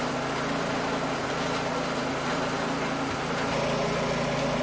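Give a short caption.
Ruris Expert 540 snowblower's petrol engine running steadily at idle, being warmed up before an oil change.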